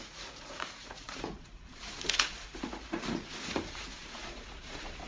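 Bubble wrap rustling and crinkling as it is handled and pulled off a box, in irregular crackles, the sharpest about two and a half seconds in and near the end.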